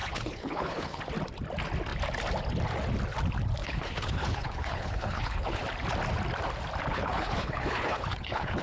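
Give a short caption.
Kayak being paddled: double-bladed paddle strokes splashing and water rushing along the hull, with wind buffeting the microphone in a steady low rumble.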